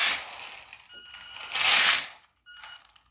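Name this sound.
RC toy car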